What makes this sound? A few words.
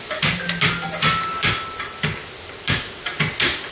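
knife sharpener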